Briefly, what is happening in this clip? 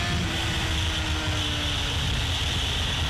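Honda sport bike engine heard from on board with wind rushing over the microphone.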